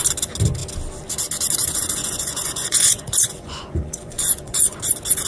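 Felt-tip marker scribbling on paper: quick back-and-forth strokes making a scratchy rasp in bursts, with a short pause a little after three seconds and a soft knock at about four seconds.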